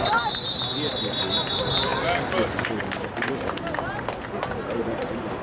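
A referee's whistle blown in one long, steady blast lasting nearly two seconds, ending the play. Shouts and chatter from players and the sideline carry on through and after it, with scattered clacks of contact.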